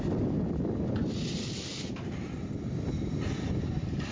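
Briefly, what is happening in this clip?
Narrow-gauge steam locomotive hissing steam.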